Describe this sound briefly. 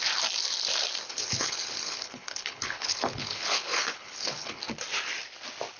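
Clear plastic wrap crinkling and tearing as it is cut with scissors and pulled off a package.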